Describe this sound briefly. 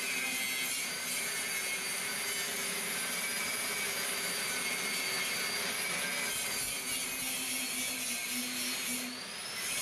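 Stick (arc) welding on steel: the electrode arc crackles and sizzles steadily, cutting out briefly a few times and restriking. A thin high tone wavers in pitch through it.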